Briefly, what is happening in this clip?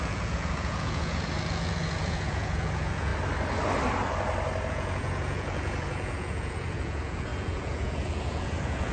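Farm tractors' diesel engines running as a line of them drives past one after another, with tyre hiss on a wet road. The sound swells briefly each time a tractor passes close.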